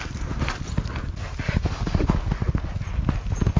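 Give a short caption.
Hoofbeats of a group of racehorses at exercise, many hooves overlapping in a continuous, uneven run of knocks.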